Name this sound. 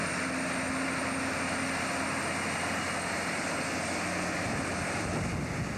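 truck engine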